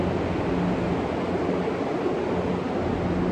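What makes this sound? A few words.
ship machinery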